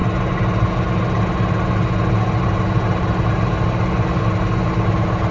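An engine idling steadily: an even, unchanging low hum.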